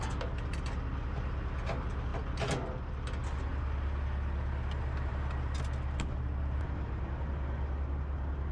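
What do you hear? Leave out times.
Peterbilt 389 semi tractor's Cat C15 inline-six diesel running steadily with a deep drone, with scattered clicks and rattles.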